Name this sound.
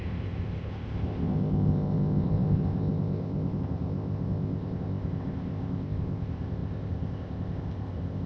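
aircraft engine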